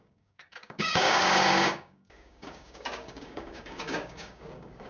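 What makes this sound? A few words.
power drill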